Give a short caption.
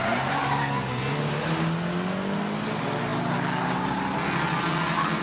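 Engines of several stock cars racing around an oval, running hard and overlapping.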